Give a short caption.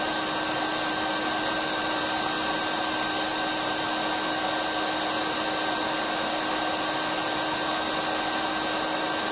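Hot-air gun (heat gun) blowing steadily.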